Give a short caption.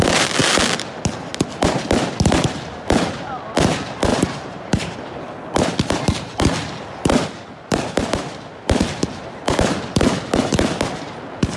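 Fireworks display.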